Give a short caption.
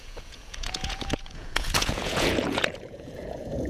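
Cliff jump into the sea on a GoPro: wind on the microphone builds during the fall.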